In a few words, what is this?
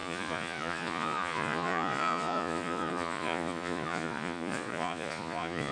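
crowd chatter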